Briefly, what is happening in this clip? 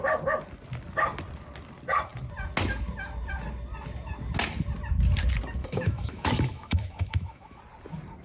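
Farmyard fowl calling in short, repeated calls.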